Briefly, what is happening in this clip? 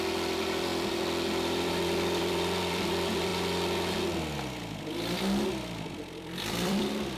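Rebuilt MG TC XPAG four-cylinder engine on a test stand starting for its first run.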